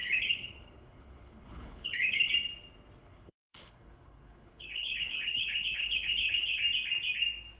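Bulbul singing: a short chirping phrase near the start and another about two seconds in, then a longer run of quick repeated notes, about four a second, over the last three seconds.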